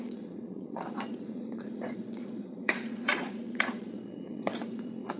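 A utensil stirring thick, creamy macaroni in white sauce in a pan, with scattered scrapes and knocks against the pan, the loudest about three seconds in, over a steady low hum.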